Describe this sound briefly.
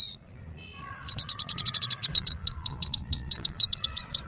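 Himalayan goldfinch singing.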